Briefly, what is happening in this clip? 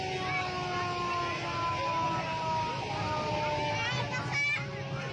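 A siren holding one steady tone.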